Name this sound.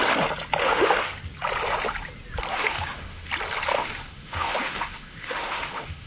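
swimming splashes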